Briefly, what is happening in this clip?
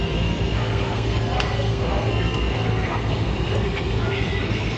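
Steady low drone of a boat engine.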